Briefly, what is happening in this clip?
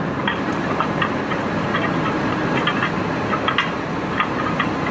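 A fire ladder truck's engine running steadily.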